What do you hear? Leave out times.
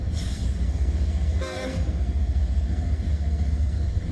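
Lead locomotive of a CSX freight train sounding its multi-note air horn as it approaches the crossing.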